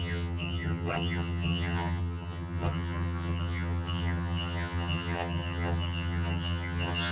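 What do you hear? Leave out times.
Small birds chirping, short quick notes repeating throughout, over a steady low background rumble.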